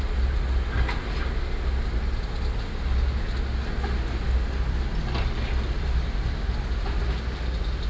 立功社區, East Dist., Hsinchu City - Site construction sound
Site construction sound, traffic sound, Next to the old community, Binaural recordings, Sony PCM D100+ Soundman OKM II
East District, Hsinchu City, Taiwan, 27 September, 15:42